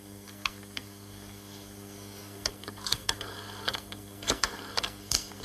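Scattered light clicks of a rotary telephone being handled and dialled, some coming in short runs, over a faint steady hum.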